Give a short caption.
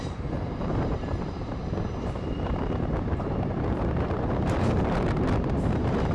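Amtrak passenger train moving through the rail yard.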